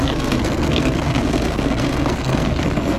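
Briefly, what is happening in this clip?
Heavy rain falling on a car's roof and windows, heard from inside the cabin as a steady, even patter.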